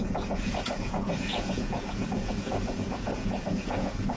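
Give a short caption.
Close-miked eating sounds: chewing and mouth smacking, with fingers working rice and chicken on a plate, a constant stream of small irregular clicks and two sharper clicks, over a faint steady hum.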